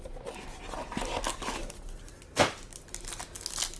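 Foil trading-card pack wrapper being handled and torn open by hand, a light crinkling rustle with one sharp, louder crackle about two and a half seconds in.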